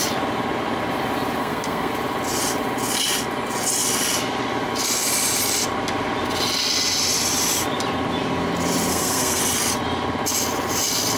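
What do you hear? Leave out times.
Wood lathe running with a steady hum while the spinning workpiece is worked in short, repeated passes, each bringing a hissing scrape in and out.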